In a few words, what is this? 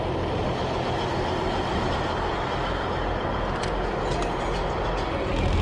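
truck engine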